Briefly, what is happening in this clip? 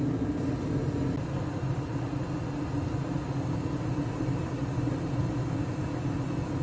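Sheet-metal clicks and knocks as a furnace's front access panel is handled and pulled off.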